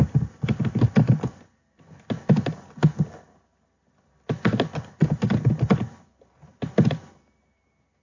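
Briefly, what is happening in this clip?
Typing on a computer keyboard, in several fast runs of key clicks broken by short pauses.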